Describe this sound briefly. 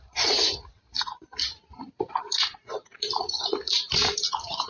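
Close-miked chewing and wet mouth sounds of a person eating rice and chicken curry by hand, coming in irregular short bursts.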